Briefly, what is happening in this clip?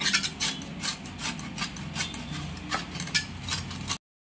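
Peeled raw mango grated on a stainless steel grater.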